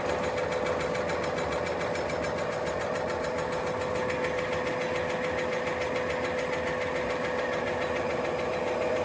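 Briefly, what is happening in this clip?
Two-colour printing and lamination napkin paper machine running steadily, a dense mechanical clatter of rollers and folding mechanism over a steady hum.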